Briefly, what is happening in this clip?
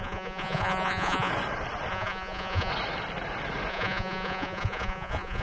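Skis scraping over groomed snow on a downhill run.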